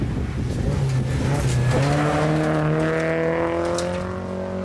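Rally car engine at high revs as the car passes on a gravel stage. Its pitch drops sharply just before two seconds in, as at an upshift, then climbs steadily under throttle, over the rush of tyres on loose gravel.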